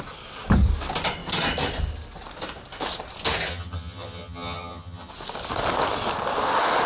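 Wire pen gate and barn door knocking and rattling: a heavy thump about half a second in, then a few lighter clicks and knocks. Near the end comes a rustling hiss that grows louder.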